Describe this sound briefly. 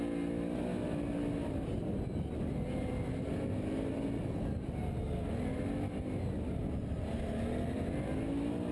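Can-Am Renegade ATV's V-twin engine pulling along a trail.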